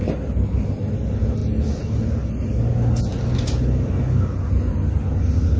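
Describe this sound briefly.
Pages of a Bible being leafed through: a few faint rustles and taps over a steady low rumble.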